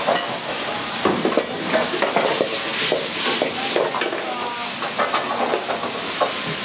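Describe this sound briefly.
Food sizzling in a hot wok as it is stir-fried, with the metal ladle scraping and clanking against the wok in quick, irregular strikes.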